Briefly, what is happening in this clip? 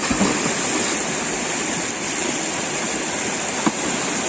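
Rushing water of a shallow, fast river running over rocks in rapids, a steady noise throughout.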